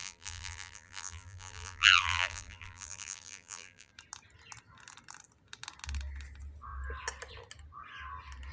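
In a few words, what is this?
parakeet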